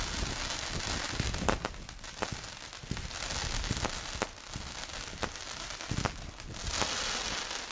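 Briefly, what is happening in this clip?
Lidu Crackling Cross, a 25-shot 24 mm firework battery (cake), firing.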